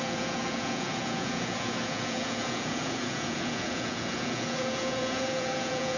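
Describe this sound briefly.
Four-spindle CNC router (ALCA AL-2030-4S) running, its spindles routing round wooden discs.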